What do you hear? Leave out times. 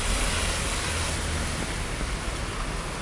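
Rainwater pouring in a thin stream from a drain outlet in a wall and splashing onto the street, a steady watery splashing.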